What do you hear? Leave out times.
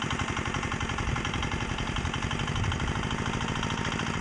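Homemade mini tractor's engine running steadily as it drags hay.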